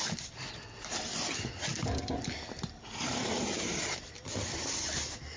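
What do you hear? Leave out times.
Packing tape on a cardboard box being slit and torn open, with the box scraping as it is turned on a metal tabletop.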